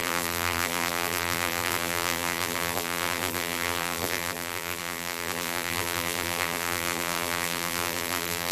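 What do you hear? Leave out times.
Heavy rain falling steadily, a dense patter of drops.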